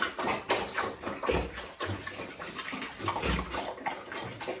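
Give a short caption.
A sow eating wet mash from a feed bowl: steady wet slurping, smacking and chewing, with occasional low knocks.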